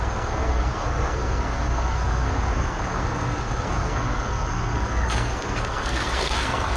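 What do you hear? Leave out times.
Steady low rumble of wind on the microphone.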